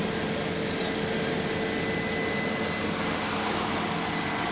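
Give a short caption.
Helicopter engine and rotor running steadily, heard from inside the cabin while it sits on the ground.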